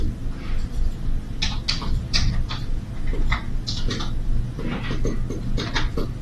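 Irregular light clicks and taps, coming in small clusters.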